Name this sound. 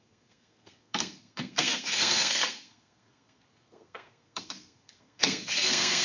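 cordless drill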